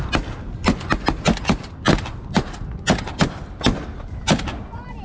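A rapid, irregular volley of about a dozen 12-gauge shotgun blasts from several hunters, among them a semi-automatic AR-style shotgun, over about four and a half seconds. Geese honk faintly near the end.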